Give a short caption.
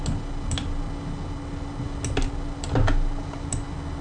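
Computer mouse and keyboard clicking at an irregular pace, about ten clicks, over a faint steady hum.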